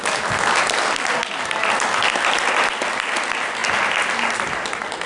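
Audience applauding: many hands clapping, swelling quickly and fading out near the end.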